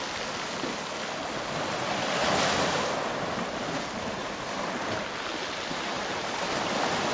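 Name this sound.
sea waves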